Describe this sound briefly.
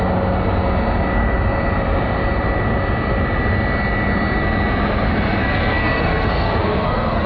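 Starlux Airbus A330neo's Rolls-Royce Trent 7000 jet engines running.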